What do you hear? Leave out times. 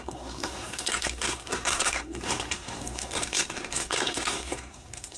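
Paper gift packaging being unwrapped and torn open by hand, with irregular crinkling and crackling.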